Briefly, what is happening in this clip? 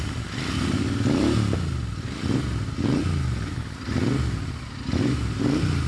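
Royal Enfield Interceptor 650 parallel-twin engine revved again and again in short throttle blips, the pitch rising and falling with each one.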